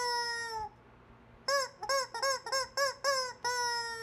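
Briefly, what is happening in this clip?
Yellow rubber chicken squeeze toy squawking as a hand squeezes it again and again: runs of quick, short squeaks mixed with long, drawn-out squawks.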